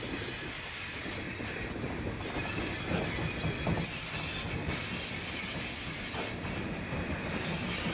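Freight train of covered hopper cars and flatcars rolling past: steady steel wheels on rail with a high wheel squeal and a few clacks over rail joints.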